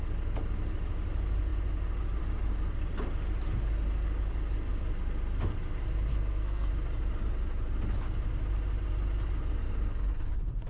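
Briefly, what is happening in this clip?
Boat engine running steadily under way.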